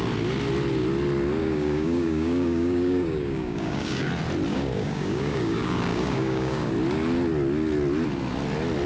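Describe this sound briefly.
1996 Honda XR100R's small air-cooled four-stroke single-cylinder engine under race throttle, revving up and dropping back again and again as the rider opens and closes the throttle.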